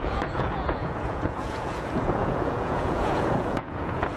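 Steady wash of sea waves against a jetty with wind buffeting the microphone, broken by the sharp bangs of fireworks bursting overhead: two near the start and a louder one near the end, their reports echoing off the nearby mountains.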